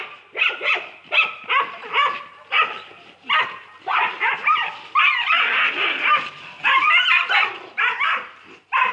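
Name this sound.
dog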